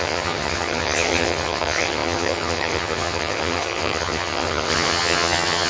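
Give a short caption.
Steady outdoor noise of wind and moving floodwater.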